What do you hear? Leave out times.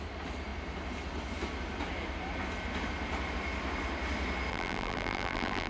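GWR Hitachi intercity express train running along the platform, growing louder as it comes close.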